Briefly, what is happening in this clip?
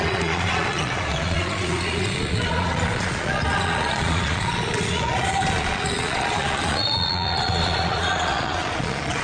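Indoor basketball game in a large, echoing gym: players and spectators talking and calling out over a basketball being dribbled on the hardwood court.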